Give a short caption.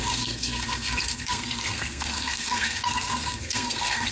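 Tomato paste sizzling in hot oil in a nonstick wok as a metal spoon stirs it, with several light clicks of the spoon against the pan.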